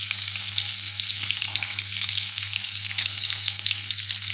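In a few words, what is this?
frying food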